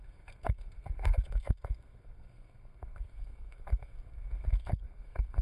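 Mountain bike rolling fast over a bumpy dirt singletrack: irregular sharp knocks and rattles from the bike over a continuous low rumble.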